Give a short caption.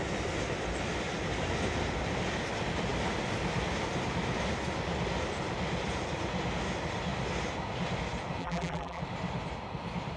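Freight train of tank wagons hauled by an EF65 electric locomotive crossing a concrete railway bridge.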